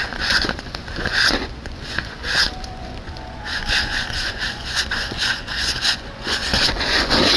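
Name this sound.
card pack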